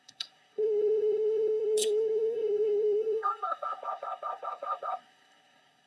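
A couple of faint clicks, then a telephone line's dial tone: one steady tone lasting about two and a half seconds. It breaks off into a quick string of about ten keypad DTMF tones as a phone number is dialled.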